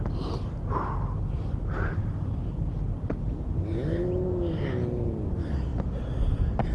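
A man breathing hard in repeated heavy puffs while doing burpees with push-ups, with a drawn-out groan in the middle. A single sharp slap comes about three seconds in, and a lighter one near the end.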